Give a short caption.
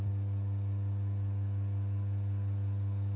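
La Marzocco Linea Mini espresso machine's pump running through an espresso extraction.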